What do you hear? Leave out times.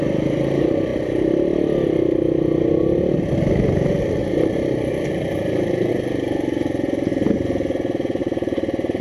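Motorcycle engine heard from the rider's seat, its pitch rising and falling with throttle and gear changes while riding.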